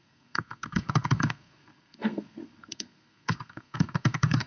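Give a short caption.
Typing on a computer keyboard.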